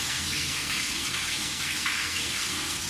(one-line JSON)
{"title": "Tulse Hill, UK - Thames Water Manhole", "date": "2016-10-24 15:20:00", "description": "Recorded with a pair of DPA 4060s and a Marantz PMD661", "latitude": "51.44", "longitude": "-0.11", "altitude": "43", "timezone": "Europe/London"}